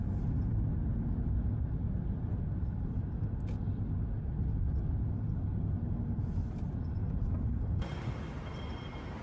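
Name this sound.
car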